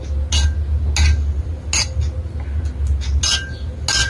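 A spoon clinking against a glass bowl while spooning thick yogurt marinade over a chicken drumstick: about five light clicks, the last two near the end ringing briefly.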